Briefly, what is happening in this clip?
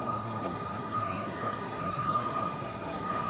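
Heavy rotator tow truck working under load.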